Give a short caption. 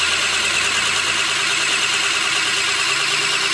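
Homemade scroll saw running steadily: a small DC motor, fed from a 5 V USB power bank, whirring as it drives a reduction gearbox and crank that work the blade arm.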